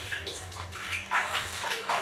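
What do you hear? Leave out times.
Water splashing and sloshing in a plastic basin as a baby macaque is washed by hand, in a string of irregular splashes.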